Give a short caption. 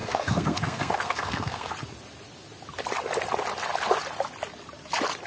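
Muddy water sloshing and splashing in a basin as a hand scrubs a toy vehicle in it. It comes in three spells of swishing with short pauses between.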